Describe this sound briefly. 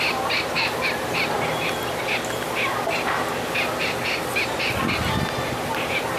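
Grey crowned crane chicks peeping.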